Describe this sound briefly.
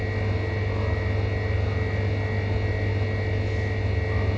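Steady low electrical hum with a faint buzz over room tone; no other sound stands out.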